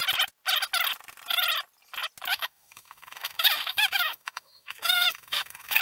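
Fast-forwarded speech: a man's voice sped up into high-pitched, chipmunk-like gabbling in short bursts.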